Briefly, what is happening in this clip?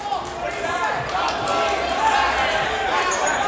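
Dodgeballs thudding at intervals as they bounce off the hardwood gym floor and players, over continuous shouting and calling out from the players, all echoing in a large gymnasium.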